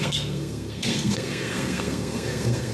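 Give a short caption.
A large cloth being handled and spread out over a carpet, rustling, with a few short knocks.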